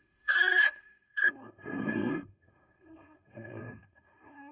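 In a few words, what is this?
rhinoceros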